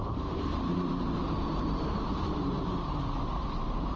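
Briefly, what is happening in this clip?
Jet ski running at speed over choppy water: a steady engine drone that wavers slightly in pitch, mixed with wind on the microphone and the rush of water and spray.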